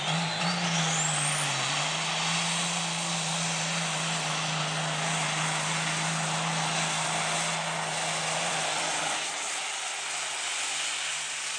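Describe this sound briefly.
Big-rig semi truck's diesel engine running hard under full load while pulling a weight sled.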